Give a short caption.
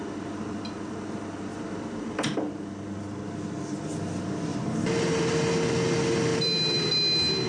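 Philips air fryer running with a steady fan hum, its control dial giving a quick run of short high beeps as it is turned and set for cooking.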